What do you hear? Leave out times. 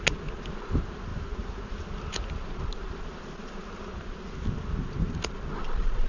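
Dwarf honey bees (Apis florea) buzzing steadily as a swarm around their nest.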